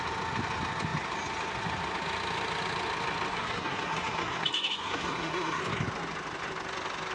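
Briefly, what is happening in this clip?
Massey Ferguson 375 tractor's four-cylinder diesel engine running steadily while its front loader holds a combine harvester header aloft.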